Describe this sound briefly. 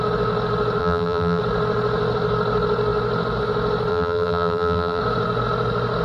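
Metal lathe running steadily while a TNMG 331 triangular carbide insert takes a turning pass on a metal bar: an even machine hum with steady higher tones that do not change.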